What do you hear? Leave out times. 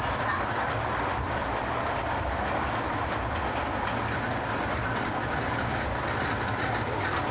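Kurobe Gorge Railway narrow-gauge train running along the track: a steady rumble of wheels and rails, heard from an open-sided carriage.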